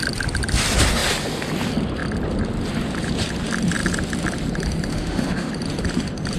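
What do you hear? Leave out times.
Wind buffeting the microphone over a steady wash of small waves lapping against a kayak on open water.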